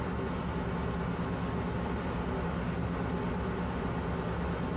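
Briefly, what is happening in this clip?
Steady hum of running shop equipment with an even rush of air and a constant thin high whine.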